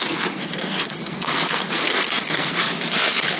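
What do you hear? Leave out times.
Aluminium foil crinkling and crackling irregularly as it is folded back by hand around a baked apple, rewrapping it to go back in the fire for more cooking.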